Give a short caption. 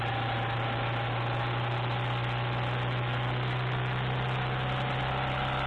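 1987 BMW R80RT's air-cooled flat-twin engine running at road speed, heard close up from the engine bar over a steady rush of wind.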